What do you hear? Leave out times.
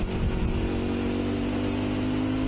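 Motorcycle engine running under way.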